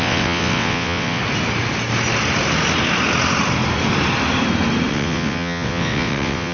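Steady road traffic noise from passing vehicles, among them a cab-over tractor truck hauling a shipping container, with cars and motorcycles.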